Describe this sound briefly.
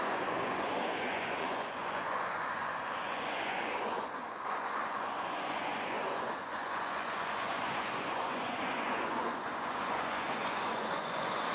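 Ab-class steam locomotive chuffing with slow, steady exhaust beats as it approaches.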